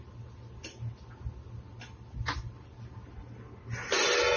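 Two light clinks of a steel spoon against a plate, about a second and two and a half seconds in, then a loud burst of noise for under a second near the end.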